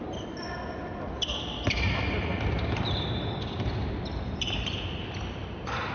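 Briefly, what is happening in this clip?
Basketball game on a hardwood court: the ball bouncing as it is dribbled, with sneakers squeaking in short high-pitched bursts as players cut and stop, and players' voices.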